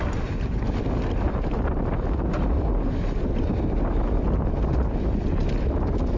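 Wind buffeting the rider-mounted camera microphone during a mountain-bike descent on a dirt singletrack trail, a steady low rumble, with scattered clicks and rattles from the bike over the trail surface.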